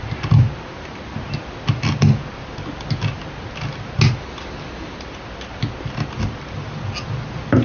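A few sharp, scattered clicks and taps of steel needle-nose pliers gripping a needle and pulling thread through leather during hand-stitching, with a louder double click near the end.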